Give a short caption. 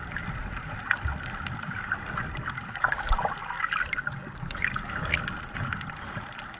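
Underwater sound through a waterproof camera housing: low water rumbling and uneven muffled knocks as the swimmer moves.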